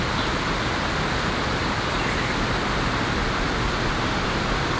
灰瑤子溪, Tamsui Dist., New Taipei City - Stream and Bird sounds
Stream and Bird sounds
Tamsui District, New Taipei City, Taiwan, 16 April 2016, ~08:00